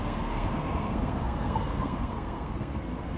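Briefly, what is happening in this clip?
Steady background noise, a continuous low rumble with hiss and no distinct events; no calls from the dove squabs.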